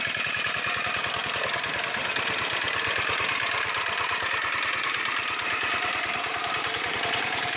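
Single-cylinder diesel engine of a two-wheel hand tractor running steadily under load as it drives its cage wheels and tiller through paddy mud, a fast, even thudding beat.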